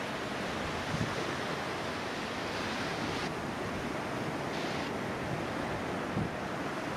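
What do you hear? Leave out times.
Small breakers and foaming surf washing up a sandy beach.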